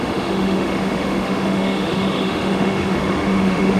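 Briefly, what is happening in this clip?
Vande Bharat Express electric trainset running past: a steady rush of wheel and running noise over a steady low hum, growing slowly louder.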